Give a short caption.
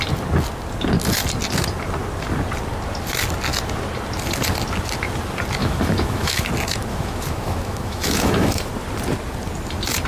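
Knife cutting through crisp spring onions by hand.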